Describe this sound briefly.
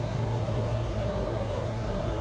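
Steady background hiss and low hum with a constant thin whine over it, unchanging: machine-like room noise.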